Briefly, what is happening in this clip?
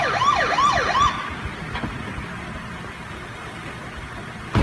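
A police siren wails in quick, repeating rising-and-falling sweeps.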